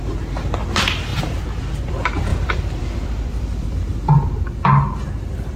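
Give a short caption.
Footsteps of a priest walking across a church floor, with a few light knocks at irregular intervals over quiet church room tone.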